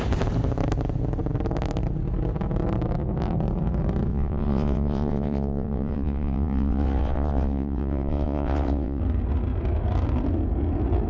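Falcon 9 first-stage booster's Merlin engine firing for its landing burn: a loud, crackling rocket rumble that starts suddenly and holds steady, with the sharpest crackle in the first couple of seconds.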